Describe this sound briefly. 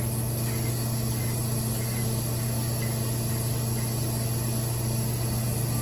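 Crystal microdermabrasion machine running steadily, its vacuum pump giving a constant low hum with a hiss as the handpiece is passed over the skin.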